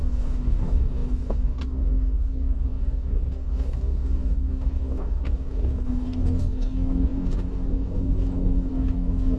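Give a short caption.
A Jeep's engine and drivetrain running at low speed over a rough, narrow dirt trail, heard from inside the cab as a steady low hum and rumble.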